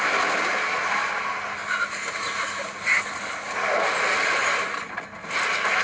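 Steady vehicle noise from a car or street traffic, a constant rush with no distinct events, dipping briefly about four and a half seconds in.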